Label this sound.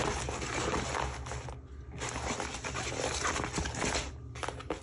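packaging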